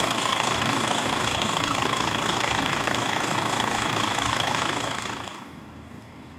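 Rear-mounted diesel engine of a Van Hool TD921 Altano double-decker coach idling with its engine bay open, a steady run with a high whine over it. About five seconds in it gives way to a much quieter low hum.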